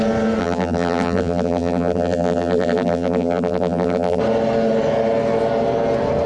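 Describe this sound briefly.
A 15 hp outboard engine drives a small racing boat at speed. It gives a steady engine note that holds its pitch throughout.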